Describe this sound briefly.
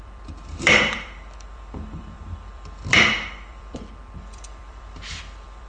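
Irregular knocks and clunks of objects being handled and set down, some louder than others, with quiet gaps between them.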